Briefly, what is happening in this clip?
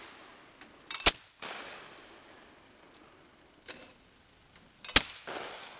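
Shotgun shots at thrown clay targets.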